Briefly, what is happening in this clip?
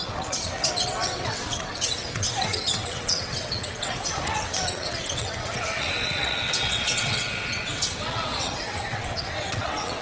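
Basketball game sounds echoing in a gym: a basketball dribbling and bouncing on a hardwood court, with sneakers and indistinct shouts from players and spectators.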